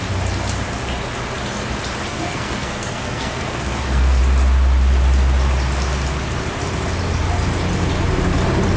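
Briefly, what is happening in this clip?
Steady splashing and trickling of aquarium water, a fine rain-like patter.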